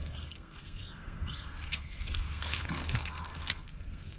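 Dasheen leaves crinkling and tearing as they are handled and stripped, with scattered small clicks. Birds chirp now and then.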